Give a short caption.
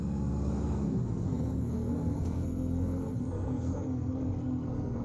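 Alexander Dennis Enviro 200 single-deck bus engine running hard under load, its note shifting as the revs change.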